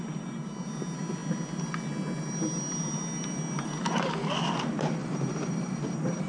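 Gmade Gom RC rock crawler's electric drive whining as it crawls over rock, with scraping and knocking from tyres and chassis on the stone. A single sharp knock about five seconds in.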